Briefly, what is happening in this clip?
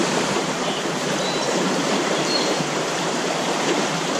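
Small stream's fast run rushing steadily over its rocks.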